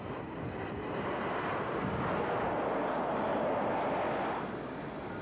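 Jet aircraft flying past: a rushing engine noise swells over a couple of seconds, peaks, and fades away near the end.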